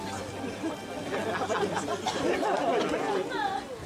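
Many voices chattering at once, overlapping, with no single voice standing out; a higher voice rises above the chatter near the end.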